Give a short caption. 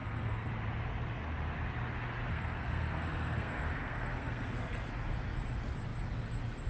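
Steady low rumble with an even hiss, the sound of a motor vehicle on the road, with no distinct events.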